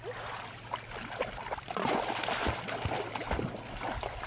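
A dog splashing as it wades out into shallow lake water, with a louder splash about two seconds in, over small waves lapping on a gravel shore.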